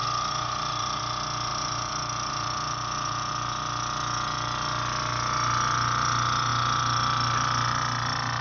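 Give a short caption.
Electric vacuum pump running steadily, a hum with a whine over it, drawing vacuum through a filter flask for Büchner-funnel filtration.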